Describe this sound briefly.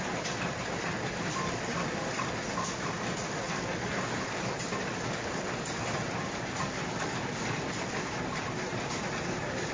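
Several antique stationary gas engines running together, a steady mechanical din broken by many sharp, irregular clicks and knocks.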